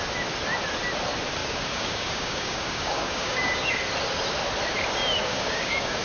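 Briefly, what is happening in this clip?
Woodland ambience.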